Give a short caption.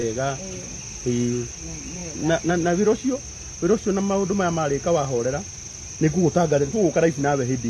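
People talking over a steady, high-pitched chorus of crickets that runs on without a break beneath the voices.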